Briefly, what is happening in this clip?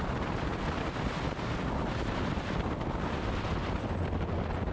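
Off-road race pre-runner truck driving fast on a desert dirt track, its engine running hard under wind and road noise.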